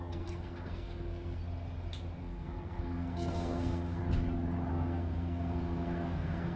neoscenes: morning work and tea
Reykjavik, Iceland